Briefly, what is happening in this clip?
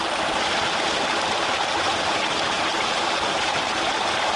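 Water from a drain falling steadily into a small pond, splashing on the surface.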